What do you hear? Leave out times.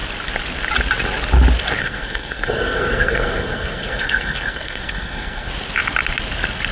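Underwater sound of a scuba diver breathing through a regulator.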